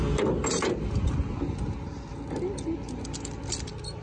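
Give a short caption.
Heavy steel lifting chains of a skip lorry clinking and rattling against each other and the steel skip as they are handled, in two spells.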